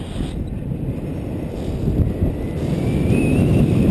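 Airstream rushing and buffeting over the microphone of a paraglider in flight, growing louder toward the end, with a faint, high, wavering tone coming in near the end.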